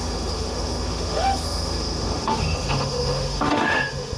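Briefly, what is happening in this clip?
Borewell drilling rig's engine running low and steady, under a steady high-pitched buzz.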